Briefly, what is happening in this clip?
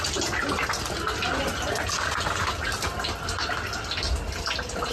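Water dripping and pattering irregularly in the wet aftermath of a hailstorm, many separate drops landing at uneven intervals.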